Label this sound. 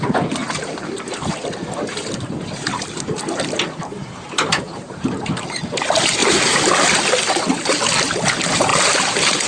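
shark splashing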